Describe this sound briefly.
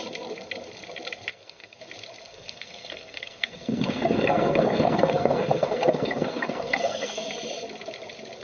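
A scuba diver breathing through a regulator underwater.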